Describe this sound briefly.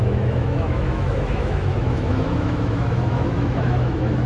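A nitro drag-racing engine idling steadily during its warm-up, heard muffled as a deep, even hum.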